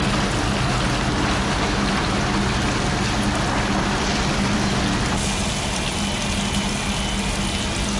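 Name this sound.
vehicle engine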